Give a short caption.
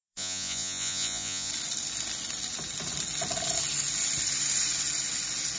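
Chicken breast sizzling as it sears in hot olive oil in a stainless steel frying pan: a steady, even hiss.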